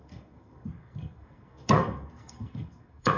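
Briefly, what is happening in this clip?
A knife slicing kernels off ears of corn, the blade knocking down onto a wooden cutting board in sharp strokes, about five loud ones at uneven intervals with lighter knocks between them.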